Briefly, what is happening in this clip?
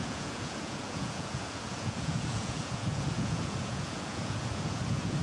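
Wind buffeting the microphone over a steady outdoor rushing noise.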